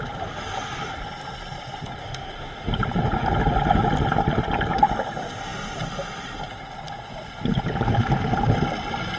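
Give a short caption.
Heard through an underwater camera housing: a scuba diver breathing through a regulator.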